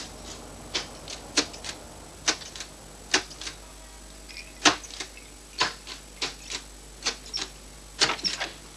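Perkins Brailler being typed on: irregular mechanical clacks as the keys are pressed, one or two a second, the loudest about five seconds in.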